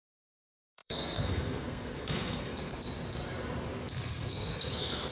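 Dead silence for about a second, then indoor basketball game sound: the ball bouncing on the hardwood floor and sneakers squeaking, with voices in the background.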